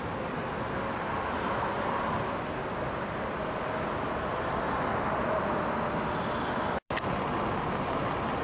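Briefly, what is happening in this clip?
Steady city street traffic noise, with vehicles and a double-decker tour bus running past.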